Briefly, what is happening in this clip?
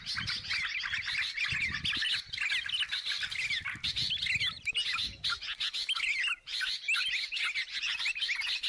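Dense, continuous chorus of bulbul calls, yellow-vented bulbuls (trucuk) and sooty-headed bulbuls (kutilang) chattering over one another as a bird-lure recording.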